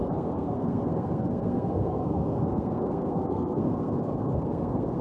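Steady, dull city street ambience: a low, even rumble of traffic and crowd noise with no single sound standing out.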